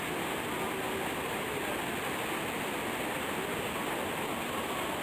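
Steady rush of whitewater pouring over a rocky waterfall rapid.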